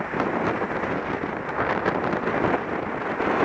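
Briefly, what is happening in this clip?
Steady wind noise on a helmet-mounted camera's microphone from riding at speed in a road-cycling pack, broken by many small knocks and rattles.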